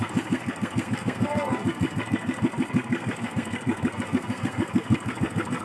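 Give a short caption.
Small engine of a motorized outrigger boat (bangka) running steadily at cruising speed, with a rapid, even pulse.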